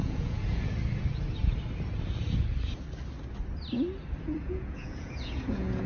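Baby macaque calling: a few short, bending coos about four seconds in and a longer held call near the end. Low rumbling noise fills the first few seconds.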